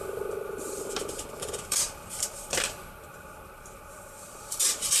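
A paper envelope being handled and opened with a letter opener: a sharp click about one and a half seconds in and a couple of lighter taps after it, then a quick run of crisp paper crackles near the end.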